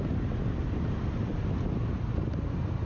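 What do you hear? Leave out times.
Steady low rumble of riding a Honda motor scooter through city traffic: wind on the microphone over the scooter's small engine and the surrounding traffic.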